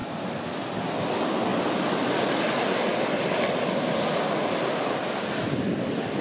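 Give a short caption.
Small waves breaking and washing up a sandy beach, with wind buffeting the microphone.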